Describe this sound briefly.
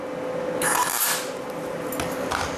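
MIG welder laying short tack welds of 6 mm round bar onto sheet-steel wheel-arch edge.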